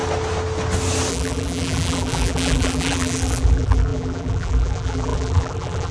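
Rain falling on a trailer's roof and walls, heard from inside as a steady hiss over a deep low rumble that grows louder, with a faint steady hum.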